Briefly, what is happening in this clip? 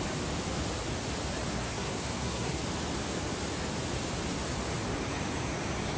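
The Rhine Falls, Europe's most powerful waterfall, heard close up: a huge volume of water pouring over the rocks and crashing into the pool below, a loud, steady rushing that spreads over every pitch.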